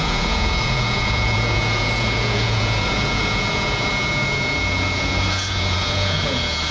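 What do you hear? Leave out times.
Dental suction running: a steady rushing hiss with a constant high whine.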